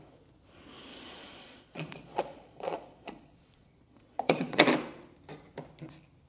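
A white plastic screw lid being unscrewed from a large glass jar and set down on a tabletop, with short knocks and rubbing of the jar and lid against the table; the loudest clatter comes about halfway through.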